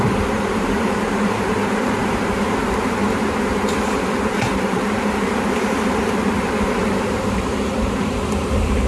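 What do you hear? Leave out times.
Honeybee swarm buzzing, a dense, steady hum.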